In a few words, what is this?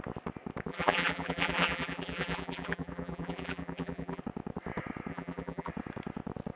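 plastic packaging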